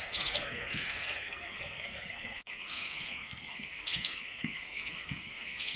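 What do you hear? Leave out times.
Tropical forest sounds.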